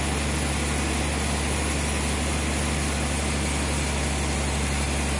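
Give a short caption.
Band sawmill machinery running steadily, a loud continuous mechanical hum with a low drone.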